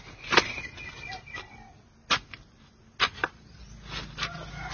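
A long-handled digging tool strikes sharply into soil and banana root at the base of a banana plant, about four hard chops spaced roughly a second apart, cutting away a sucker from the mother plant.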